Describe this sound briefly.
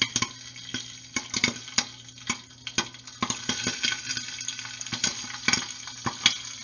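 Popcorn popping in hot oil inside a lidded stainless steel saucepan: a rapid, irregular scatter of sharp pops over the sizzle of the oil, with the pan rattling as it is shaken on the burner.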